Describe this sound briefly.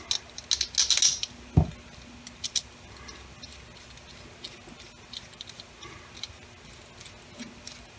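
Small clicks and taps from a screw being pushed through a 3D-printed plastic idler pulley and turned in with a precision screwdriver.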